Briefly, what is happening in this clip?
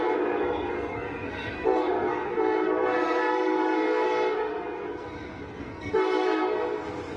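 An Amtrak diesel locomotive's air horn sounds a long string of blasts, long and short, each a chord of several notes, as the train approaches. Underneath, the locomotive and the passing Talgo 6 passenger cars rumble along the rails with their wheels clicking.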